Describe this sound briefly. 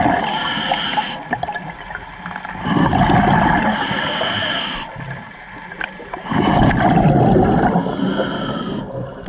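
A scuba diver breathing through a regulator underwater.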